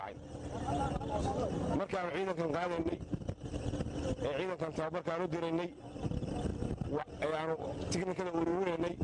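A person talking continuously in Somali on a radio broadcast, with a steady low hum underneath.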